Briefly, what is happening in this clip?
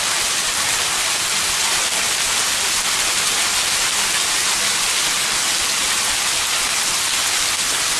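Steady rain falling, an even hiss strongest in the upper range.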